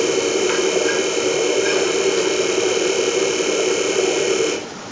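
Apple Disk II floppy drive running with a steady hum while the DOS 3.3 System Master disk boots. Its motor cuts off suddenly about four and a half seconds in, as loading finishes.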